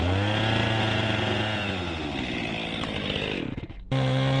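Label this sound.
chainsaw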